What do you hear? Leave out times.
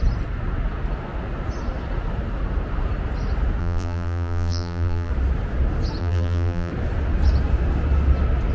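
City street ambience: a steady low rumble of traffic.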